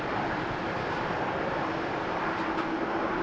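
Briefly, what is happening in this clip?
Boeing 737-700 jet engines at takeoff power as the airliner rolls down the runway and climbs away.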